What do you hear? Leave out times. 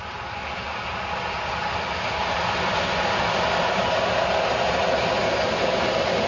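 SU42 diesel locomotive hauling a short passenger train past at close range.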